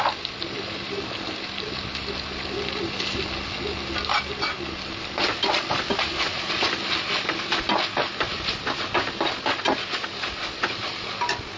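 Onions, tomatoes and spices sizzling in oil in a pressure cooker, with a metal ladle scraping and clinking against the pot as the mix is stirred, the clinks coming thick and fast from about three and a half seconds in until near the end.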